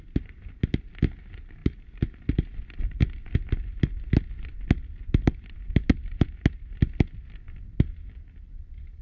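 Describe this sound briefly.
Fireworks display: a rapid series of sharp bangs as shots launch and burst.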